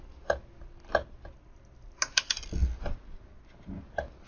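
Scattered light clicks and taps of a small screwdriver and hands on the plastic case of a Lenovo G50-70 laptop, with a quick clatter and a dull knock about two to three seconds in.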